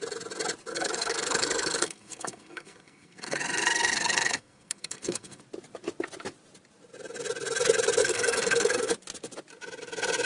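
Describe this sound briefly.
Small pull saw trimming glued wooden plugs flush with a timber frame.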